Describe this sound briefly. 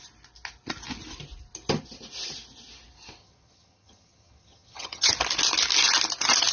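Trading cards handled in gloved hands, with soft scattered clicks and rustles.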